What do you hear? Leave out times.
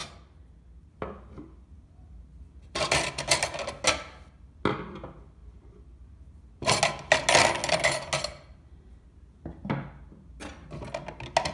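Steel hand-mixer attachments (wire whisk, beaters and dough hooks) being handled and set down on a wooden tabletop: metal clinking and rattling against wood in scattered bursts.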